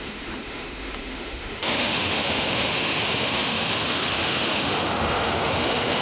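Steady loud rushing hiss of a bicycle on the move, the tyres and the wind on the camera. It cuts in suddenly about one and a half seconds in, after a fainter hiss.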